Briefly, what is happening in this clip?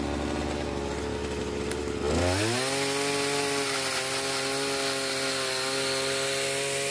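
Petrol chainsaw idling.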